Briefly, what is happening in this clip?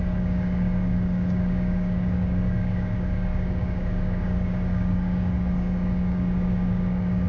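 Steady cabin noise aboard a CRJ-900 on the ground after landing: the rear-mounted General Electric CF34 turbofans hum with a strong steady low tone and fainter higher tones over a low rumble.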